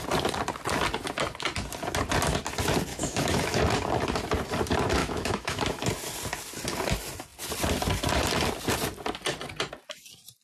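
Plastic packaging crinkling and rustling as a poly mailer and clear plastic wrap are handled, a rapid, irregular patter of small crackles that stops about nine and a half seconds in.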